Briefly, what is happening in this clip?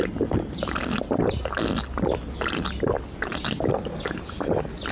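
A person gulping a drink straight from a can: a run of irregular swallowing clicks and gulps.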